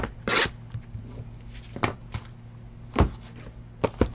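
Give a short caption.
Cardboard trading-card hobby box being opened and its wrapped card packs handled.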